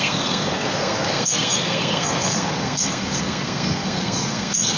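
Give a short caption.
Bird chirps with a rapid high trill.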